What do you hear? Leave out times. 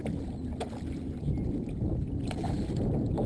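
Wind rumbling on the microphone around a kayak.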